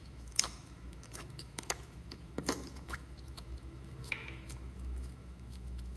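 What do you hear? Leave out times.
Sharp clicks and snaps of a small plastic slime cup being opened.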